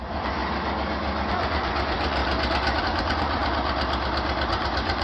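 Loud Deutz V12 diesel engine, freshly started and smoking, running on a stand. It swells up within the first half second, then runs steadily with a fast, even pulse.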